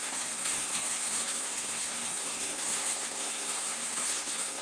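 Steady rushing, hissing water noise with no clear strokes or breaks.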